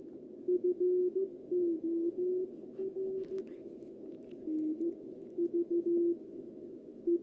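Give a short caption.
Morse code being received on a homebrew SST 20-metre QRP CW transceiver through an external amplifier's speaker: a single low tone keyed in dots and dashes over steady receiver hiss. Its pitch shifts slightly now and then as the receiver is tuned.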